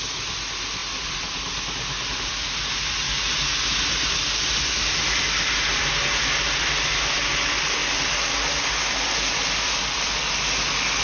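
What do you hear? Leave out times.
N-gauge model trains running on the track: a steady rushing whir of the small motors and wheels on the rails.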